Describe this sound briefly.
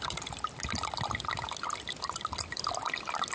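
Rainwater welling up through a small hole in wet ground, gurgling and trickling.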